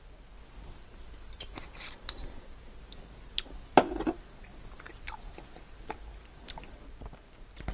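Scattered small clicks and mouth noises from someone tasting whisky, with a small bottle or cap handled in the fingers. A brief louder rustle comes about three and a half seconds in.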